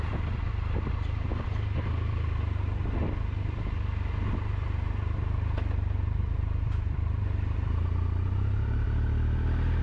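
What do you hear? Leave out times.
Triumph Tiger 1200's three-cylinder engine running at low town speed, heard from on the bike with road noise.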